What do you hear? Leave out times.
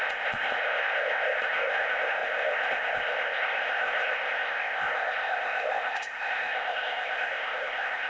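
Yaesu FT-857D HF transceiver receiving on 40-metre LSB through its speaker.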